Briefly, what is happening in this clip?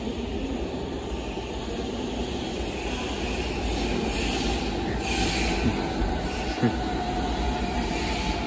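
BR 445 double-deck electric multiple unit pulling into an underground station.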